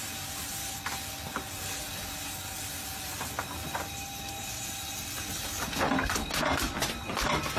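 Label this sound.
cow brush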